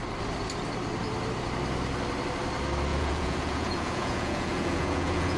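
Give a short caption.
Caterpillar 3406 inline-six diesel of a 1994 Ford L9000 truck pulling the truck along the road, with road noise.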